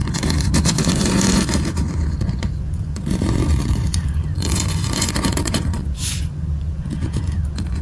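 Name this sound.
pen nib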